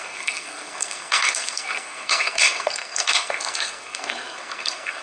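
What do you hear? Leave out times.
Metal chopsticks clicking against each other and tapping on plates while picking up momos: scattered light clicks, a few in quick pairs.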